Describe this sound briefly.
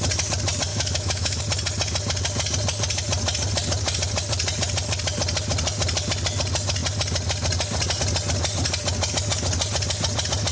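Harley-Davidson Shovelhead V-twin engine idling steadily.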